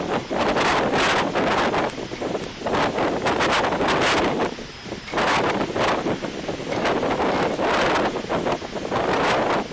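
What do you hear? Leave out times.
Wind gusting against an outdoor nest-camera microphone.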